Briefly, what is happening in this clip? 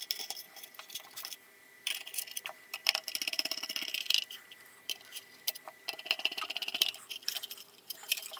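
Hands handling a wifi router's metal-and-plastic case: scattered clicks and rattles in three spells.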